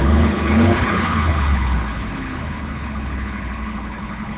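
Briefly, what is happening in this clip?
2018 Ford F-150 XLT pickup cold-starting: two short horn chirps.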